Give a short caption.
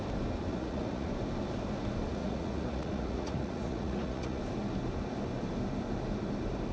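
Steady, unbroken rumble of a vehicle in motion: road and engine noise with a faint steady hum.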